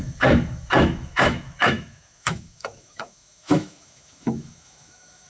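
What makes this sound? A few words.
wood strikes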